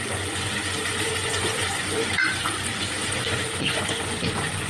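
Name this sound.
frying food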